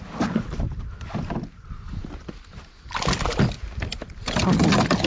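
A northern pike thrashing and splashing as it is hauled aboard a plastic fishing kayak, with knocks and scrapes against the hull, loudest in two bursts in the second half.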